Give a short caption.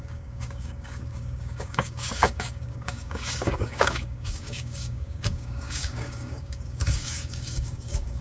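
Paper being torn and rustled by hand in short, scattered rips, with light taps and clicks, over a faint steady hum.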